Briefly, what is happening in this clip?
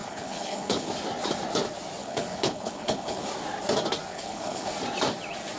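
Metal ladle and spatula clanking and scraping against a large wok as rice noodles and egg are stir-fried.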